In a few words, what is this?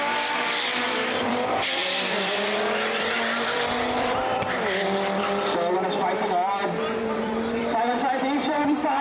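race car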